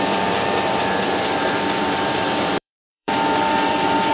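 Metal lathe running under power with a steady gear whine while a boring bar cuts inside a steel workpiece to open up the bore. The sound cuts out for a moment about two and a half seconds in, then carries on the same.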